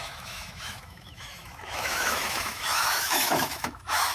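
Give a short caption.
Electric motor and drivetrain of a 1/14-scale Losi Mini Rally RC car whining in repeated bursts, the pitch rising and falling as the car speeds up, slows and passes back and forth on asphalt.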